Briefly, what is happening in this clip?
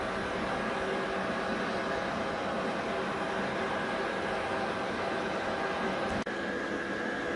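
Steady whirring hum and hiss of a gaming PC's cooling fans.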